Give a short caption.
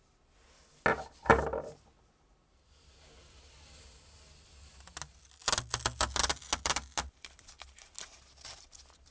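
Blue masking tape being pulled off the roll, torn and pressed around small metal model-locomotive wheels, crackling and crinkling in short runs.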